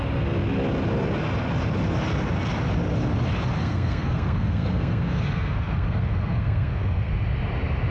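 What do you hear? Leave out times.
A jet airliner's engines growing steadily louder as the aircraft comes close.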